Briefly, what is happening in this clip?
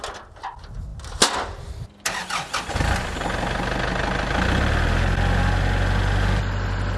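A quick, uneven run of clicks and knocks.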